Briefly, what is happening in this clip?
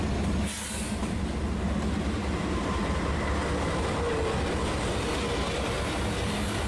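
CSX freight train's lead diesel locomotive sounding its multi-chime air horn in three blasts.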